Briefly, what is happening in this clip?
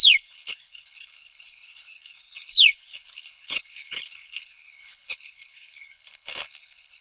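Common tailorbird calls.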